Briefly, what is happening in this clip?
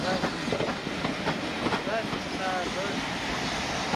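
BR Standard Class 4 2-6-4T steam tank locomotive, with its coaches, approaching and running past close by, growing louder as it nears, with many sharp clicks from the wheels and train.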